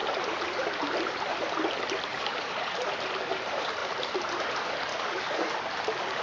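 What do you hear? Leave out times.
Shallow creek flowing over pebbles and a flat sandstone bed: a steady sound of running water.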